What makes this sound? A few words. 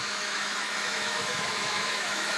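leaf blower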